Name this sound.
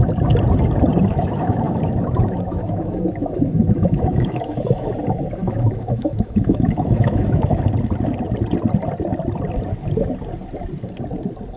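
water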